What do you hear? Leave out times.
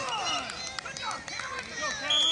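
Shouting voices of coaches, players and spectators across a youth football field during a play, rising and falling.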